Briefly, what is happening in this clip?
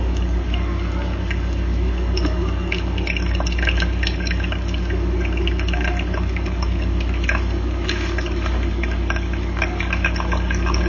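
Hot water poured in a thin stream from a kettle into a Melitta pour-over filter cone of ground coffee, with many small drips and a trickle as the brewed coffee runs into the glass carafe beneath. A steady low hum runs under it.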